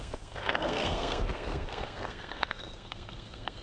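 Crinkling rustle of a silver reflective tarp being handled, loudest about a second in and then fading, with a few light clicks.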